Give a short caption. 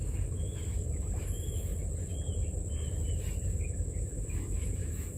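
Steady high insect drone.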